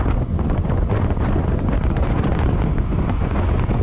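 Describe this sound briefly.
Wind buffeting the microphone and tyre rumble from an electric scooter riding fast on asphalt.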